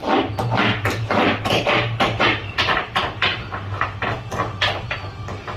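Paintbrush strokes scrubbing black coating into the corner of a fibreglass boat hull floor: quick, irregular scratchy swishes, two to four a second.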